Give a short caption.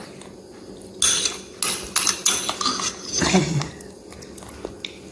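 Metal spoon clinking and scraping against a white ceramic bowl as food is scooped out. The sharp clinks come in two clusters.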